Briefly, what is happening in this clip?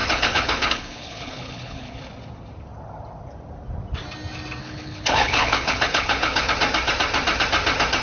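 Honda Civic hatchback's four-cylinder engine cranking on the starter in two long attempts.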